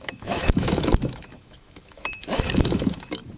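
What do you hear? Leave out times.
1974 Johnson 6 hp twin-cylinder two-stroke outboard being pull-started by hand.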